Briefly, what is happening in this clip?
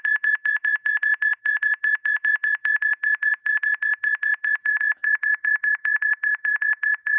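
Smartphone radiation-meter app sounding its alarm.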